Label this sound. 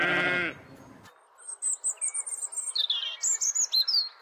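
birds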